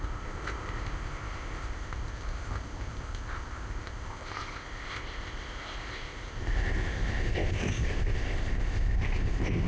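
Wind and sea noise on a small outrigger canoe while a fishing net is hauled in by hand, with a few faint ticks. About six and a half seconds in it cuts abruptly to louder, close handling noise with knocks and low thumps.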